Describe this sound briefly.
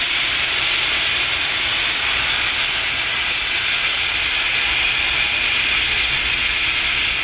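Steam locomotive CFL 5519 venting steam low around its cylinders and wheels while standing: a loud, steady hiss with no exhaust beats.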